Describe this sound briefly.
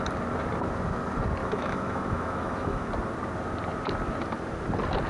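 Wind buffeting the microphone and small waves lapping against the hull of a fishing boat, over a faint steady hum. A few light ticks or slaps now and then.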